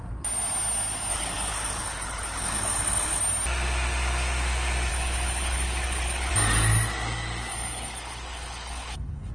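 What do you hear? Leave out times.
Bauer dual-action polisher running with a foam pad on van paint: a steady high whine over a whirring hiss.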